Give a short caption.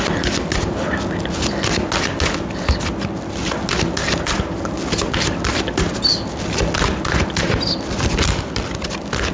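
A tarot deck being shuffled and handled by hand: many quick, irregular card clicks.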